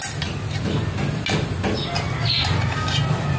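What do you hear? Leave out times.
Metal scissors clicking and scraping against a frying pan's plastic handle and pan body, used as a makeshift screwdriver to fasten the handle on: a few sharp, scattered clicks and a short scrape, over a steady low hum.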